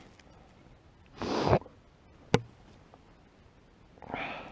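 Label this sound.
sniff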